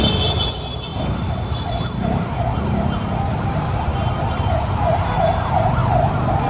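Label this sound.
siren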